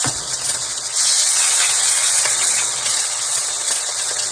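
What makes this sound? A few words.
frying meat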